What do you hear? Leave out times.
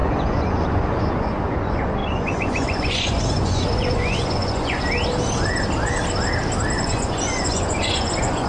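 Outdoor ambience: small birds chirping in many short rising calls and quick repeated notes over a steady background hum.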